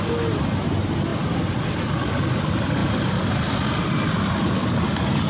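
Steady outdoor background noise with a low rumble, even in level throughout, with no distinct calls or impacts standing out.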